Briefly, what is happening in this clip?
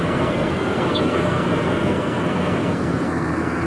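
Steady rushing noise of a car driving at road speed, engine, tyre and wind noise heard from inside the car, with a low hum underneath.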